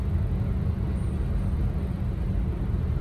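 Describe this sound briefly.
Steady low road rumble inside a car cabin at highway speed, tyre and engine noise with no changes.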